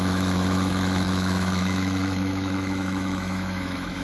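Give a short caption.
McLaren Senna's twin-turbo V8 cold starting.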